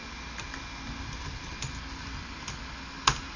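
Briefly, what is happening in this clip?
Computer keyboard typing: scattered light key clicks.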